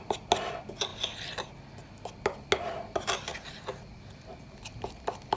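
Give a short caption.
Metal spoon stirring flour into yogurt in a porcelain bowl: irregular clinks and scrapes of the spoon against the bowl.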